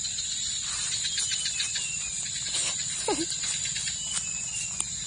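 Steady high chirring of forest insects, with a run of faint ticks and, about halfway through, one short call sliding quickly downward in pitch.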